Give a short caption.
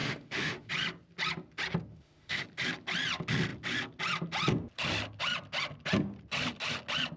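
A couple of knocks as the wooden door is pushed into its frame.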